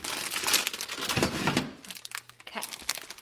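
Thin plastic produce bag of broccoli florets crinkling and rustling as it is handled and lifted out of a fridge drawer, loudest about halfway through.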